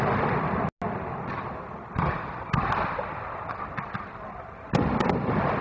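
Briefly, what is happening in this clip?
Aerial fireworks display.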